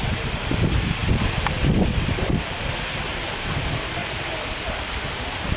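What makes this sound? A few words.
wind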